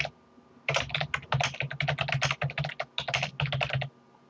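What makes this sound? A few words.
keyboard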